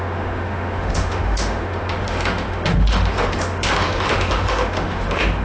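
A cat pawing and scratching at a closed sliding door from the other side, trying to open it: irregular clicks and scratches, with one dull knock about three seconds in.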